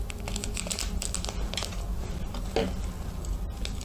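Small seasoning sachet being crinkled and torn open by hand, a run of short crackles and ticks.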